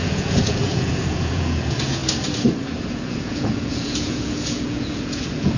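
Neoplan K4016td city bus heard from inside the passenger cabin while under way at low speed: its MAN D0826 six-cylinder diesel running, easing off about two seconds in, after which a steady whine from the ZF 5HP500 automatic gearbox carries on. A few short knocks and rattles from the body.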